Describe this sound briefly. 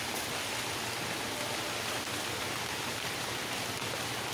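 Steady light rain pattering, with scattered single drops ticking louder now and then.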